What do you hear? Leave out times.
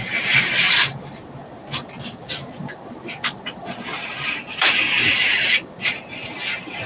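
Craft knife cutting through foam board along the edge of a vinyl print.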